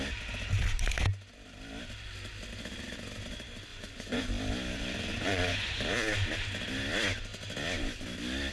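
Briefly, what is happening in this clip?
Dirt bike engine revving up and down over and over as the throttle is worked on an off-road trail, heard from an onboard camera with clatter from the bike.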